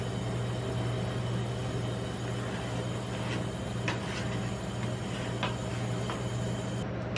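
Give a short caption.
Steady hum of a rolled-ice-cream cold-plate machine.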